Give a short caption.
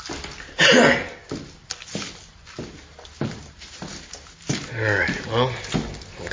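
Footsteps on a gritty, debris-strewn floor at a walking pace.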